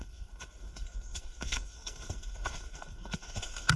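A pony's hoofbeats on a soft grass track: irregular thuds about four a second, over a low rumble.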